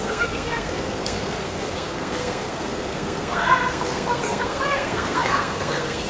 вулиця Незалежності, Костянтинівка, Донецька область, Украина - voices children on the street
Голоса детей, звуки прохожих на улице в спальном районе Константиновки Донецкой области
11 August, 07:16